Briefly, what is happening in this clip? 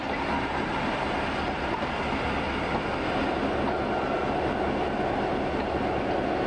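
Heritage passenger carriages rolling past at close range: a steady noise of steel wheels running on the rails.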